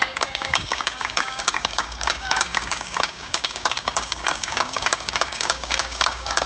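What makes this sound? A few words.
clapping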